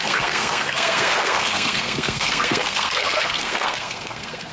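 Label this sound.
water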